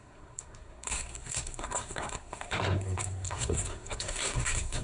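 Scissors cutting and plastic wrapping crinkling and tearing as a long cardboard kit box is opened by hand, starting about a second in, with a thud about halfway through.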